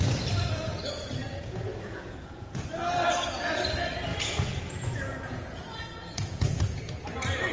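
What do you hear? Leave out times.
Echoing gym sound of an indoor volleyball match: shouting voices from players and spectators, with sharp hits and bounces of the ball on the hardwood.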